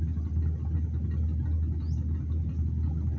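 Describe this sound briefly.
An engine running with a deep, steady hum.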